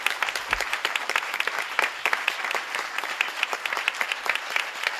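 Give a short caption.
An audience applauding.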